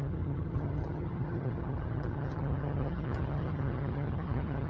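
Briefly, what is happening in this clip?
Steady low rumble of vehicle noise, even throughout, with no horn or clear pass-by.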